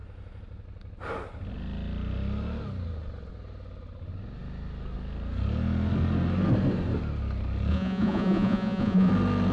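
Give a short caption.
Suzuki V-Strom motorcycle's V-twin engine running at low speed on a muddy trail.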